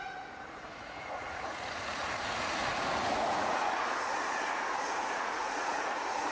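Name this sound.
train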